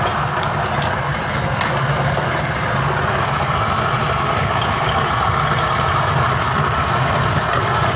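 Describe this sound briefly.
Electric burr coffee grinder motor running steadily as it grinds a single dose of espresso beans.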